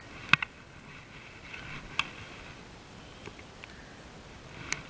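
Steady hiss of rain with a handful of sharp, brief clicks and taps, a cluster of three near the start, one around two seconds in and two near the end.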